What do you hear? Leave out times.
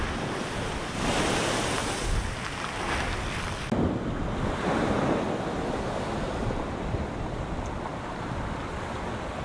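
Heavy storm surf driven by a hurricane, crashing against a concrete seawall and throwing up spray in repeated surges, with wind buffeting the microphone.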